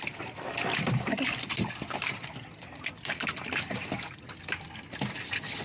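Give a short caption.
Irregular knocks and slaps on a small wooden fishing boat, with light water splashing.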